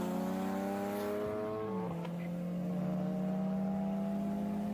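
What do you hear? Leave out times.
Car engine at full throttle during a highway roll race, heard from inside the cabin: its pitch climbs, drops back at each upshift and climbs again through several gears.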